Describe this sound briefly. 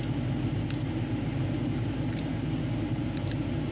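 Steady low mechanical rumble with a faint hum, unchanging, with scattered faint soft clicks over it.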